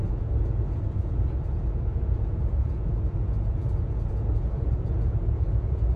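Amtrak passenger coach running at speed, heard from inside the car: a loud, steady rumble with a rushing noise over it.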